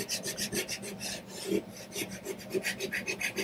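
Chalk pastel scratching across paper in quick, short back-and-forth strokes, about six a second, faint.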